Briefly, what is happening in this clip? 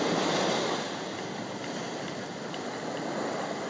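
Small ocean waves breaking and washing up a sandy beach.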